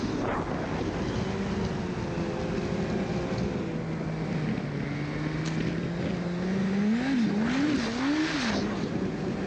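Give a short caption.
Yamaha four-stroke snowmobile engine running under throttle, heard from the rider's seat. Its pitch rises and falls with the throttle.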